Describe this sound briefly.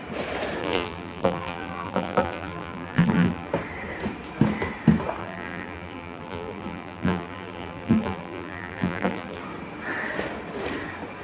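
Close-up eating sounds of a person eating panta bhat (watery rice) by hand from a steel plate: sipping and slurping the rice water, with lip smacks and chewing clicks coming thick and fast.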